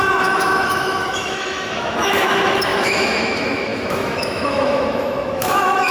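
Badminton rally on an indoor court: racket strikes on the shuttlecock and shoes squeaking on the court floor, echoing in the hall.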